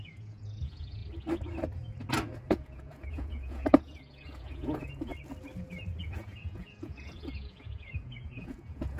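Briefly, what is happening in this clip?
Songbirds chirping repeatedly in quick short notes, with a few sharp knocks and rustles from handling.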